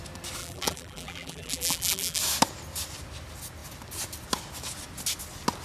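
Tennis rally: four sharp pops of the ball off rackets and court, one to two seconds apart, with shoes scuffing on the court around the second pop.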